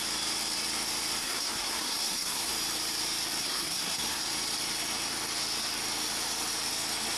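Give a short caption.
Wood-Mizer LT15 bandsaw mill sawing a pine log.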